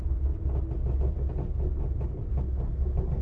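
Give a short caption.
Passenger train running, heard from inside its onboard toilet cubicle: a steady low rumble with a constant hum and scattered light clicks and rattles.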